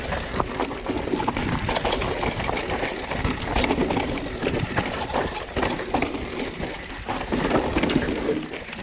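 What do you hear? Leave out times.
Mountain bike riding over a rough gravel and rock trail, heard from a camera on the bike: tyres on loose stones, and the bike rattling and knocking constantly over bumps, over a steady low rumble.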